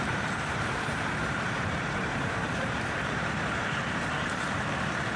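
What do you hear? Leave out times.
Heavy diesel trucks, a fire engine and a garbage truck, running steadily at idle over a continuous rushing noise.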